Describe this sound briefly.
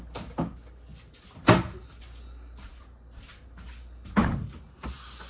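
A few light knocks.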